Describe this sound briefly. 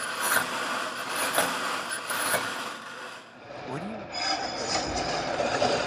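Metal slinky's coils clattering and jingling against each other and the tabletop as it is pushed back and forth along its length, sending compression waves down the spring.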